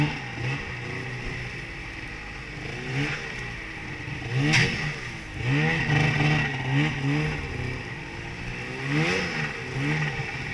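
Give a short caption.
2017 Arctic Cat Mountain Cat snowmobile engine running under throttle in deep powder.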